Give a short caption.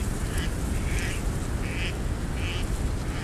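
Storm wind buffeting the microphones as a constant low rumble.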